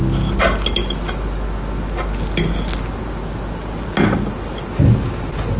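Cutlery clinking against dishware: a few quiet, separate clinks and taps, the loudest about four seconds in.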